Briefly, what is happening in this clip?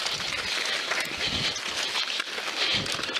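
SCOTT Voltage FR 730 mountain bike riding fast down a dirt trail: tyres rolling and crunching over dirt and stones, with many quick knocks and rattles from the bike over the bumps.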